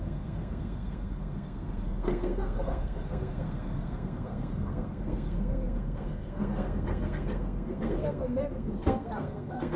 Woman talking in kitchen - Yamas
Woman working in a kitchen
16 November 2012, 21:04